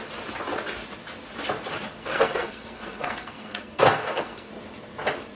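Hands rummaging in a nylon gear bag: fabric rustling and items shifting, with a few soft knocks, the loudest about three and a half seconds in.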